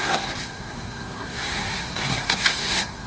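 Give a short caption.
Small hand plane shaving the wooden leading edge of a model aircraft wing.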